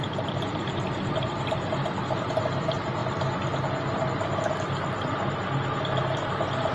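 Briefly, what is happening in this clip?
Small homemade cement tabletop fountain running: water pours steadily down its leaf-shaped channels and splashes into a clay pot, over the low steady hum of its mini pump motor.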